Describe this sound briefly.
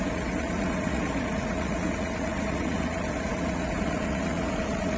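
Falcon silage baling machine running steadily as it packs chopped maize silage.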